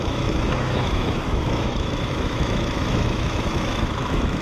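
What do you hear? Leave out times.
Motorcycle engine running steadily under load on a rough, rocky dirt track, mixed with knocks and rattles from the bike going over the stones.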